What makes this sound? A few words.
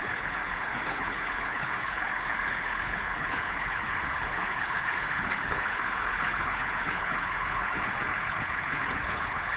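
train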